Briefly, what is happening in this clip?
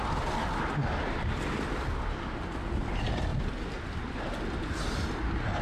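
Mountain bike rolling along a leaf-covered dirt singletrack: steady tyre and wind noise with a low rumble, and occasional knocks and rattles from the bike over bumps.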